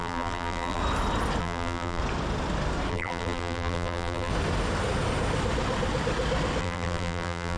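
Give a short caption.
Street traffic noise.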